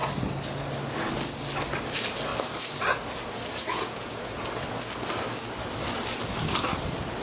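Garden hose spray nozzle hissing steadily while a dog bites at the water stream, giving several short vocal sounds as it snaps.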